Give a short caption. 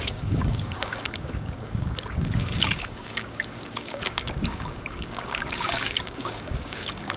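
Kayak paddle strokes: the double-bladed paddle dipping and splashing, water dripping off the blades in irregular splashes.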